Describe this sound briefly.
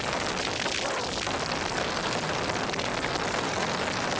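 Bobsled running at speed down an ice track: a steady, loud rushing of the steel runners on the ice and the air going past.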